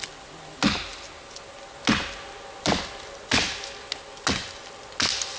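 A small Viking axe, about half a kilo, chopping into a tree: seven sharp strikes, roughly one a second.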